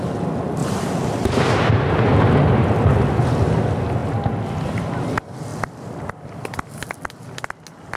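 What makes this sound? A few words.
crowd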